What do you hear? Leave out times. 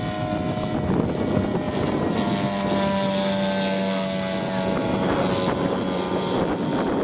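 Engine and propeller of a 1/3-scale Fokker DR1 triplane model running steadily in flight, its drone shifting slowly in pitch as the plane passes across the sky.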